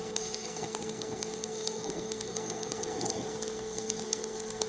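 Stick-welding arc of a 3/32-inch 99% nickel electrode on cast iron, crackling and sizzling steadily at a low level, with a faint steady hum underneath.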